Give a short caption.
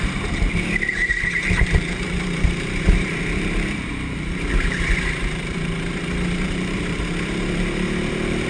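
Go-kart engine running flat out on a lap.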